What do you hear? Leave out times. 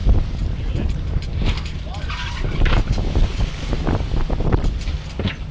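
Wind buffeting the microphone on a small sailboat under sail, a heavy gusting rumble, with brief indistinct voices.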